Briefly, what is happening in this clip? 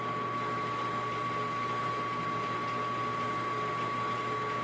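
Metal lathe running at about 360 rpm, its drive giving a loud, steady whine with one strong high tone over a low hum.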